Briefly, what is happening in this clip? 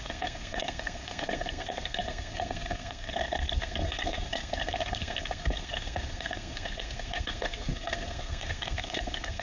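Underwater sound picked up through a GoPro's sealed waterproof housing: dense, irregular clicking and crackling over a muffled background.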